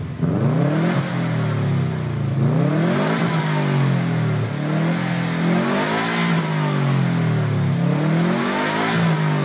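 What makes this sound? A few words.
car exhaust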